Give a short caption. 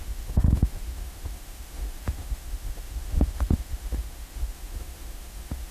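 Low rumble on the microphone with a few dull thumps.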